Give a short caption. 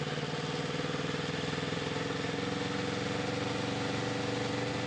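Motorcycle engine idling.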